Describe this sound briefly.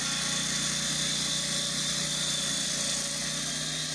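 Lucas Mill portable sawmill running, its petrol engine driving the circular blade through a log lengthwise.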